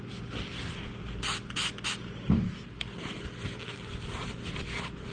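A cloth rubbing and wiping over skin close to the microphone: a run of soft scraping strokes. One brief low thud about halfway through is the loudest sound.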